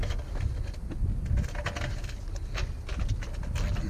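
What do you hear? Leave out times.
Scattered knocks and rattles of a metal water heater being handled and moved, over a steady low rumble.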